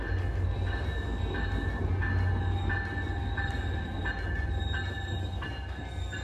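Tri-Rail bilevel commuter train pulling into the station: a low rumble of the train rolling in, with a ringing tone struck evenly about every two-thirds of a second, the train's bell sounding as it arrives.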